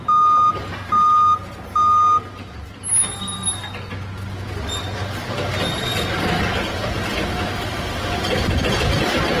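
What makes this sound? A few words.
forklift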